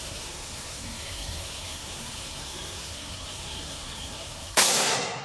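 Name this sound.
rifle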